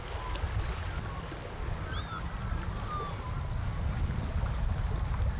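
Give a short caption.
Small waves lapping on a muddy lake shore.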